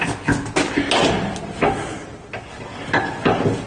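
Irregular metal clicks and knocks, about seven, the loudest about a second in, as an angle grinder's gear housing is handled and set into the jaws of a bench vise.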